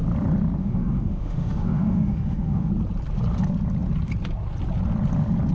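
Small boat at sea: a steady low rumble of engine and water against the hull, with wind buffeting the microphone in gusts.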